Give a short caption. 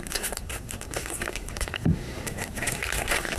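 Crinkling and tearing of a foil-plastic Lego minifigure blind bag being squeezed and ripped open, a dense run of crackles that grows louder in two spells.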